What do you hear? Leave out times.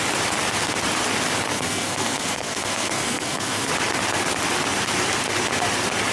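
Steady rain falling on wet ground and puddles, with many individual drops pattering close by at irregular intervals.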